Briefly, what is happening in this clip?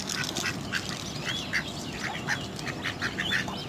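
Ducks quacking, a quick run of short calls, from mallards.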